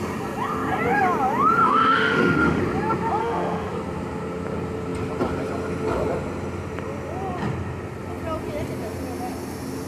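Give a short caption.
Shrieks and yells from riders on a thrill ride, in two clusters.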